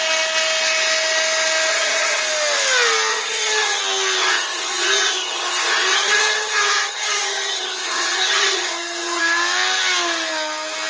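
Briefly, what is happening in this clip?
High-speed hand-held rotary tool grinding steel, working at a hole in a cleaver blank.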